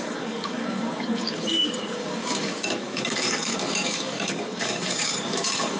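Steel spoon stirring sugar into warm milk in a glass bowl to dissolve it: steady stirring with scattered light clinks of the spoon against the bowl.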